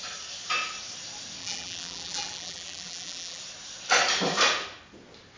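Kitchen sounds from work at a counter: a steady hiss with a few light clinks of dishware, then louder rough scraping noises a little past three and a half seconds in and again near the end.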